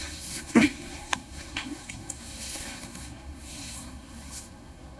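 Light handling noises from a motorcycle's metal stator plate being worked over with a cloth while its old oil seal is taken out: cloth rustling and a few small clicks and knocks, the sharpest knock about a second in.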